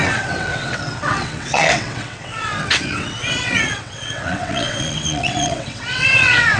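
Domestic cats meowing: a falling meow at the start, a run of short calls in the middle, and a longer arched meow about six seconds in. A single short sharp noise, louder than the calls, comes just before two seconds.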